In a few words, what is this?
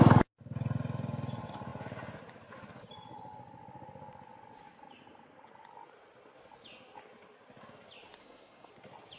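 motorcycle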